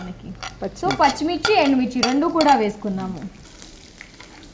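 Tempering spices sizzling and being stirred in hot oil in a kadai: mustard seeds, cumin, dried red chillies and curry leaves. A voice talks over the first part, and the sizzle stands alone for the last second or so.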